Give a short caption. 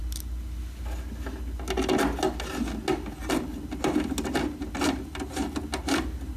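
Hand screwdriver driving a small Phillips screw back into a radio's circuit-board assembly.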